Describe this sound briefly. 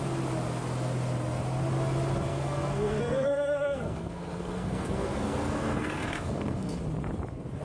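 A lifted Jeep with a 4.0-litre straight-six engine fording a river: the engine pulls steadily under load over the rush and splash of water thrown up by the front tyre.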